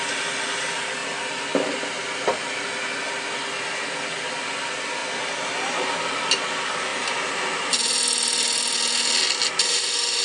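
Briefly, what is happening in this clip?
Wood lathe spinning a segmented wooden ring while a hand-held chisel hollows out its inside, giving a steady scraping cut.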